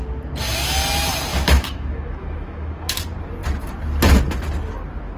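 Porter-Cable cordless drill/driver running for about a second and a half as it backs a screw out of the keyboard's inner plate, its motor pitch rising and then falling. It is followed by several sharp knocks and clicks from the drill being set down and the plastic keyboard parts being handled.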